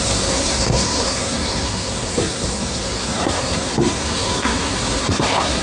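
Hot oil sizzling steadily in a pot between batches of browning chicken, with a few sharp knocks of metal tongs against the pot and bowl, about half a second in, past the middle, and a quick cluster near the end.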